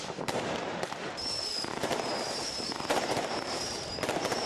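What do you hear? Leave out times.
New Year's Eve fireworks: rockets and firecrackers banging and crackling in quick, irregular succession.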